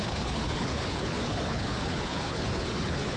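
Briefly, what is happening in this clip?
Steady rush of a fast mountain creek running white over rocks.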